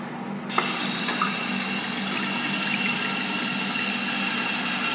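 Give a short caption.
Restroom sink faucet turned on, water running hard from the spout into a porcelain basin and down the drain.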